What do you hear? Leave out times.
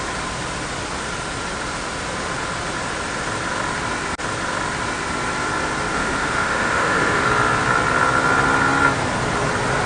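Wind rushing over an action camera's microphone on a moving Suzuki GSX 150 motorcycle, with the bike's single-cylinder engine running underneath.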